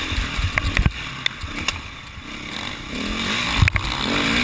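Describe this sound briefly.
Enduro dirt bike's engine heard from a camera mounted on the bike, revving up and down with the throttle and gear changes over rough ground.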